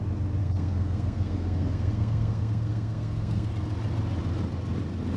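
CSX diesel freight locomotive passing close by, its engine running with a steady low drone, then autorack cars rolling past with continuous wheel-on-rail noise.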